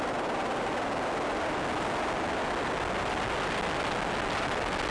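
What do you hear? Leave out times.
Go-kart engine running hard as the kart laps the track, picked up by a camera mounted on the kart itself. Loud and steady, with wind rushing over the microphone.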